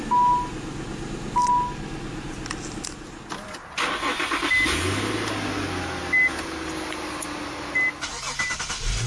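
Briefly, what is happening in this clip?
Infiniti car warning chimes from several generations.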